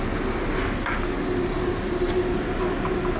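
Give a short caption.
Steady low hum of room or equipment noise.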